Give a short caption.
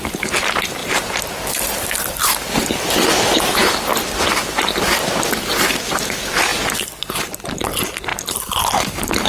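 Close-miked chewing of juicy apple pieces: a steady run of crisp crunches and wet mouth clicks.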